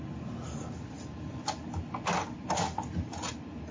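Laminating pouches and paper sheets being handled on a tabletop, giving a short run of sharp plastic crinkles and taps, the two loudest close together about two and a half seconds in.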